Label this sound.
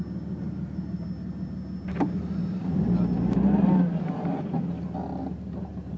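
car engine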